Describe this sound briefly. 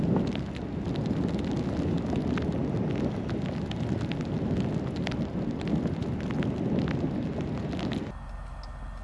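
Blizzard wind buffeting the microphone.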